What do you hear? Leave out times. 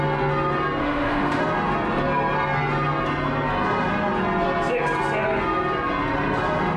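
Change ringing on a heavy ring of twelve church bells (tenor 28-2-16 cwt, in C sharp), struck one after another in a continuous, even rhythm with their tones overlapping.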